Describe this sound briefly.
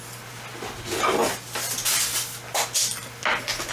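Eating utensils clinking and tapping against dishes and food containers.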